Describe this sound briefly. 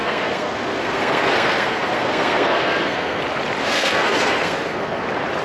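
Sea waves washing and surging, swelling and ebbing, with wind buffeting the microphone.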